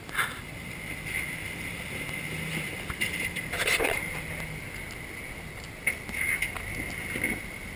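Sharp knocks and rubbing on an action camera, the loudest knock about halfway through, over a faint low hum from a Jeep's engine.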